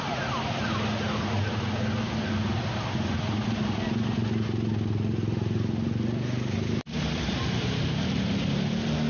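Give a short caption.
Motorcycle engines running and traffic passing on a wet road in heavy rain: a steady engine hum under the hiss of rain and tyres.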